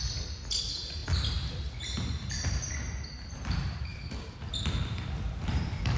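A basketball bouncing on a gym floor during play: a string of sharp thumps about every half second to a second, with short high squeaks in between, echoing in a large hall.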